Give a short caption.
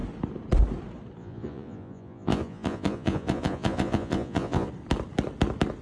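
A 168-shot, 1.2-inch fireworks cake firing.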